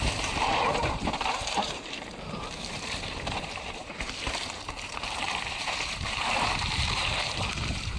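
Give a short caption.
Mountain bike riding fast downhill over gravel and rocks: tyres crunching on loose stones, the bike rattling over bumps, and wind buffeting the camera microphone.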